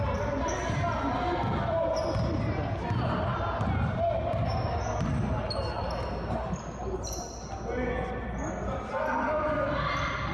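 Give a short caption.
A basketball bouncing on a hardwood gym floor amid spectators' talk, echoing in the large hall.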